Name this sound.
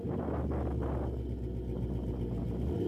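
car exhaust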